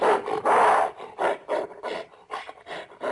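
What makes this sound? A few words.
animal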